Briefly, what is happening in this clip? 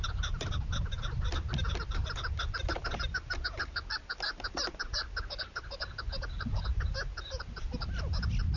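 Chukar partridges calling in rapid runs of clucking chuk notes.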